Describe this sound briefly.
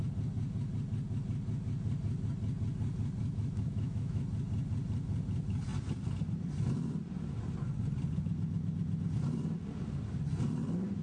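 A 1981 Corvette's 350 small-block V8 with side-pipe exhaust, heard from inside the car, idling while warming up after a cold start. It is blipped several times with quick revs that rise and fall.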